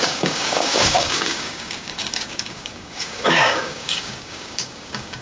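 Small metal clicks and scrapes of a thin screwdriver prodding the offset washer on a rear axle trailing arm, with one louder scrape about three and a half seconds in. The washer is not seating because its groove was not cleaned out properly.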